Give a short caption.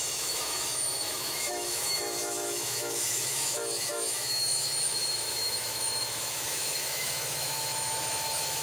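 Freight train passing close by: tank cars and gondolas roll past with wheel clatter and high wheel squeal.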